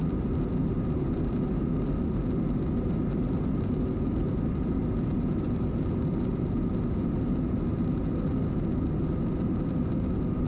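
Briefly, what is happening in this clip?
Cabin noise inside an Airbus A321-211 on takeoff, from its CFM56-5B turbofan engines at takeoff thrust.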